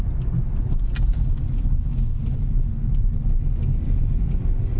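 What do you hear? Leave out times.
Steady low rumble of a car driving at town speed, heard from inside the cabin: engine and tyre noise, with scattered faint ticks throughout.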